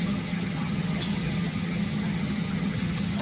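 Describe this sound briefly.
Steady hum of a Boeing 737-700's cabin air system with a strong low drone, heard from inside the cabin while the plane sits at the gate with its engines not yet running.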